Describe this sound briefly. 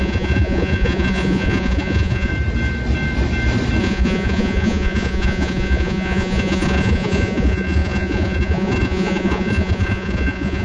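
Freight train of tank cars, boxcars and lumber-loaded flatcars rolling past at speed: a steady heavy rumble with wheel clatter. Several steady high-pitched ringing tones sound above it.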